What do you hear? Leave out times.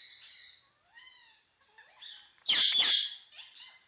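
Ringneck parakeet squawking.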